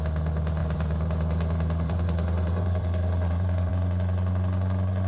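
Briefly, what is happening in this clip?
V8 diesel of a Scania R560 truck tuned to about 800 hp, running hard under load with a steady deep drone, heard from inside the cab.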